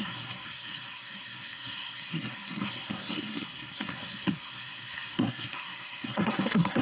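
Manual knapsack sprayer being pumped by its hand lever from about six and a half seconds in: a loud, fast, even run of pump strokes, about five a second, building pressure in the tank before spraying. Before that come a few quieter knocks from handling the sprayer, over a steady chirping of insects.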